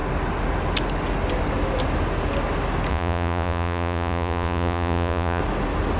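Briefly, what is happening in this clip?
Steady outdoor urban background noise: an even low hum with faint distant voices and a few faint clicks.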